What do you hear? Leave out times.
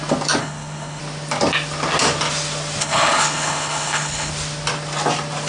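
Wet mouth noises from chewing a mouthful of doughnut: a scattered series of lip smacks and tongue clicks.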